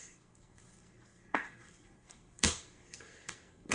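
Baseball trading cards handled and flipped through by hand, with a few sharp clicks as the cards snap and tap against each other; the loudest comes about two and a half seconds in.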